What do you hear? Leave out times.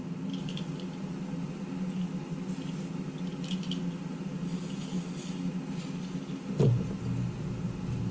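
Ventilation (fume extractor) fan running with a steady hum, with several short hissing bursts of aerosol contact cleaner being sprayed on a laptop motherboard's connectors.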